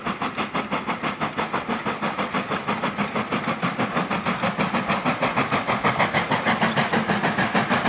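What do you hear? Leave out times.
LMS Black Five 4-6-0 steam locomotive 44871 working hard past, a rapid, even beat of chimney exhaust.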